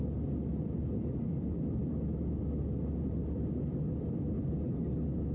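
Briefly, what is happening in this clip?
Jet airliner cabin noise heard from a window seat in flight.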